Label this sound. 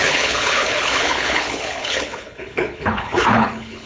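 water pouring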